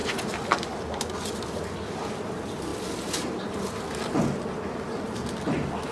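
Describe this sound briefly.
Dry pipe-grass stalks crackling and rustling in the hands as they are bent and woven around a hand broom's bound head, with short sharp clicks scattered through. Flying insects buzz steadily underneath.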